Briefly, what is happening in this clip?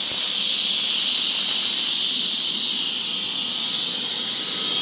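Brio screw air compressor running: a loud, steady high hiss and whine.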